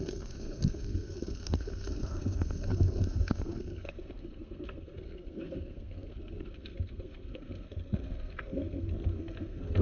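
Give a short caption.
Underwater sound picked up by a camera carried by a swimmer: a steady rushing, bubbling water noise with a low rumble and small scattered clicks.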